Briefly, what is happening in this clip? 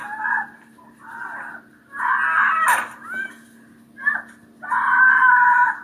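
Film soundtrack heard through laptop speakers: a woman screaming in repeated cries and people shouting as she is held back in a struggle, with a few sharp knocks and a steady hum underneath.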